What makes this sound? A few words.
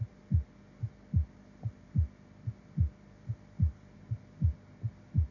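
heartbeat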